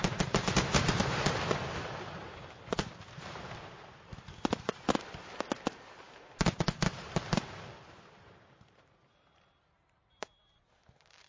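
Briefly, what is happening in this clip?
Aerial fireworks bursting in a dense, very loud barrage of booms and crackles that swells in waves.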